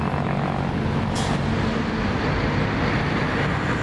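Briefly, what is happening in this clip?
Heavy road traffic passing close by: diesel lorries, coaches and cars, with the low running of big truck engines rising and fading as each one goes by over a steady rush of tyre noise.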